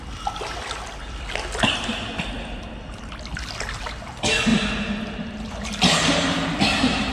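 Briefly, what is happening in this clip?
Shallow water trickling and splashing.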